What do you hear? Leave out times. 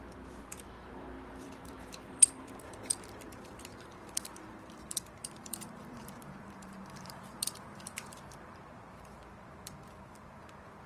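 Scattered metal clicks and clinks of a folding hex-key multi-tool being handled and turned on the bolts of a bicycle handlebar stem, over a steady low room hum.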